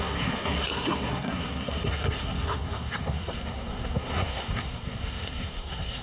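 A hunting dog panting and sniffing hard as it pushes through dry grass, with irregular rustling and crackling of the stalks.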